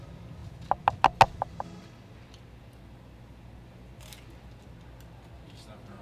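A quick run of about seven sharp knocks about half a second in, over in under a second, with a low steady hum around them.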